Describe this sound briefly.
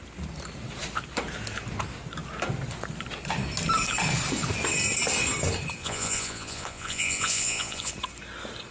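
Doberman puppies playing among hanging toys: scattered clicks, clinks and knocks, with paws scuffling on a plastic floor sheet.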